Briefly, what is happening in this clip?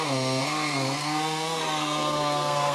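Chainsaw running hard while cutting through a standing tree, its engine pitch wavering and dipping again and again as the chain bites into the wood.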